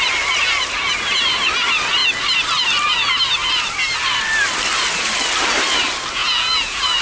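A flock of birds calling at once: many short, wavering calls overlapping in a dense, steady chorus.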